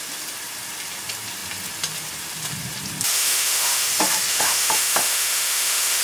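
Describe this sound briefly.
Food sizzling in a hot frying pan while a utensil stirs and scrapes it, with frequent short clicks and taps against the pan. The sizzle's loudness jumps abruptly a few times.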